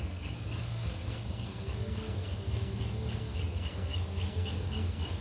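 TKt48 tank steam locomotive standing in steam, hissing over a steady low rumble, with a light regular ticking about three times a second.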